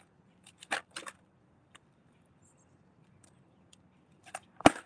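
Freestyle skateboard clacking on the ground during a trick attempt: a few light taps about a second in, then a sharp clack near the end as the board comes down.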